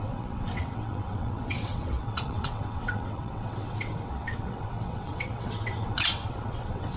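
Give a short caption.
Water dripping into a small plastic bird-bath dish in a budgie cage, in small irregular drips over a steady low hum, with a few louder sharp sounds mixed in.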